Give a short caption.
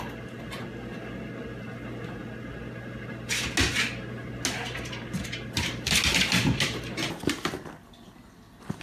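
Cardboard box knocked and scuffed from inside and out, in four short bursts of rustling thumps, over a steady low hum.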